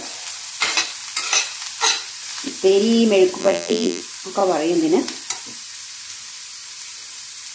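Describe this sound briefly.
A metal spoon stirring diced bitter gourd in an iron kadai.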